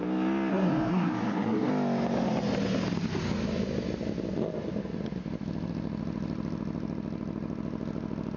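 Aprilia RSV4's V4 engine through an Austin Racing aftermarket exhaust, coming on hard with its pitch rising and wavering, then falling about two seconds in as the bike slows past. For the last few seconds it idles close by with an uneven, pulsing beat.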